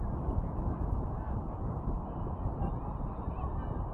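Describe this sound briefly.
Wind buffeting an outdoor microphone: a steady, gusting rumble, with faint distant shouts from the field.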